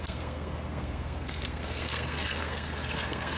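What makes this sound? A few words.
pouring water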